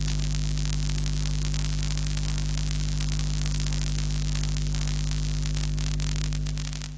Sound effects > Objects / House appliances
Electromagnetic Field Recording of USB Charger
Electromagnetic field recording of a USB Charger. #0:00 recording from the side #0:23 recording from the front Electromagnetic Field Capture: Electrovision Telephone Pickup Coil AR71814 Audio Recorder: Zoom H1essential
charger, coil, electric, electrical, electromagnetic, field, field-recording, magnetic, noise, pick-up, pickup, usb